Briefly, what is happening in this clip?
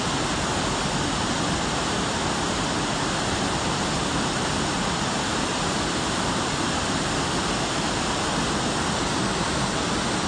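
Steady rush of river water spilling over a low concrete weir into white water below.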